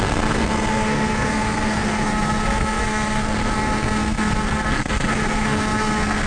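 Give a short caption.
Electric RC plane's pusher motor and propeller running steadily in flight, a constant drone with a whine of a few steady tones over a hiss of wind and noise.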